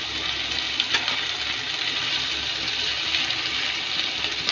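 Sliced onions sizzling with a steady hiss in hot mustard oil in a kadhai, with a few light ticks and scrapes of a metal spatula stirring them.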